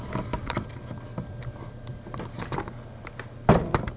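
Handling noise: scattered light clicks and rustles as the camera and boxes are moved about, with a louder thump a little under four seconds in, over a steady low hum.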